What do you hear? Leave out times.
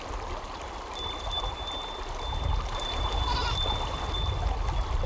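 A stream running steadily, with a few sharp clicks now and then.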